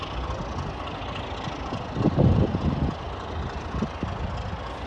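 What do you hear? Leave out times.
Distant railway locomotive running as it slowly approaches, a steady low rumble. A few short low thumps break through.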